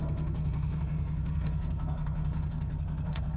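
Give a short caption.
Charter boat's engine running steadily, a loud low drone with a fast even pulse.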